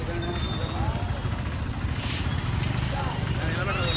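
Street background: a steady low rumble of traffic with faint voices of people talking.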